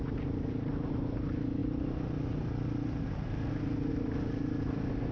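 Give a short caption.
Yamaha Raptor 660 quad's single-cylinder four-stroke engine running under way on a gravel trail, its pitch dipping and climbing again and again as the throttle is worked.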